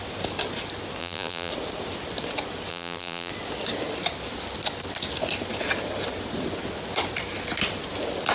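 Silicone mold being flexed and peeled off a cured epoxy resin coaster: faint scattered crackles and clicks as the resin releases, coming thicker and sharper in the second half.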